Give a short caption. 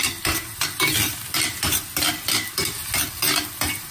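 Garlic frying in a pan, stirred and scraped with a utensil.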